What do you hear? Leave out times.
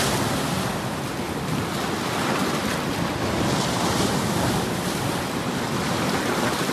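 Ocean surf.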